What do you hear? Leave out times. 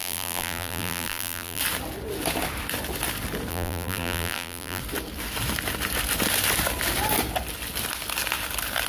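Plastic bubble wrap crinkling and crackling continuously as it is handled, cut with scissors and pulled off a cardboard parcel.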